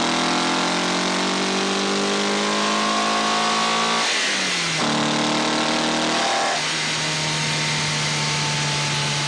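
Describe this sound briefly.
Car engine breathing through an unfiltered Weber 40 IDF twin-choke carburettor, heard at the open intake.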